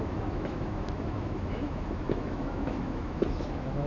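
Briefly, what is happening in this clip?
Diesel multiple unit running in the distance, a steady low rumble as the train moves away down the line.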